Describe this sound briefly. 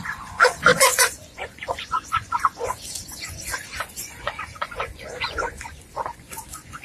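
A flock of domestic chickens, hens and roosters, clucking and calling now and then while they feed, with many small sharp clicks that fit beaks pecking grain off hard ground.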